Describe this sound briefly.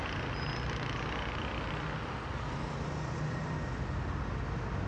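Steady low background rumble with no clear events.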